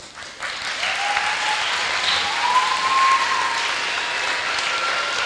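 Audience of schoolchildren and adults applauding, building up within the first second and then holding steady, with a few high voices calling out over the clapping.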